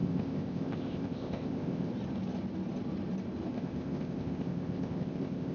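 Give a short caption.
San Francisco cable car running on its rails: a steady rumble and rattle of the car on the track, pulled along by the cable that runs in the slot under the street.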